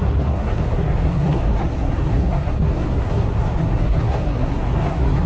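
Front-loading washing machine running: water sloshing as the drum tumbles, over a low motor hum that breaks off now and then.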